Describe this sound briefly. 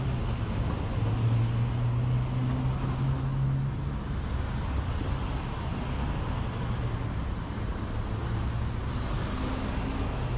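Car driving on city streets: a steady engine and road-noise rumble whose pitch steps up and down as it speeds up and slows.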